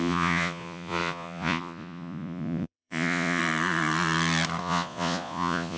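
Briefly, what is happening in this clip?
Motocross dirt bike engines revving up and down as the bikes ride the track and take jumps, the pitch rising and falling with throttle and gear changes. Several clips are cut together, with abrupt breaks of silence between them.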